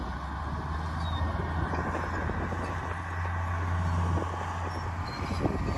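Crawler bulldozer's diesel engine running under load with a steady low drone, as the dozer pushes through brush and small trees.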